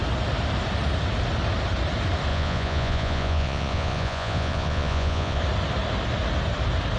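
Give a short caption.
Steady rushing roar of water pouring from the outlets at the base of Wolf Creek Dam into the river, with a deep rumble underneath.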